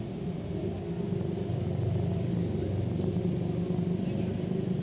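Steady low rumble of a motor vehicle, with no sharp events.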